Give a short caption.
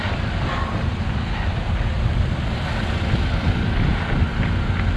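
Steady city road traffic with wind on the microphone.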